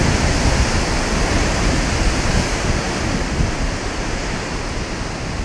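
Atlantic surf breaking on a rocky shore: a steady hiss of spray and washing water that slowly fades, with some wind buffeting the microphone.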